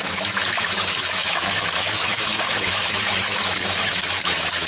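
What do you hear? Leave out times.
Steady flowing water, like a running stream, without pause or change, with a low steady hum underneath.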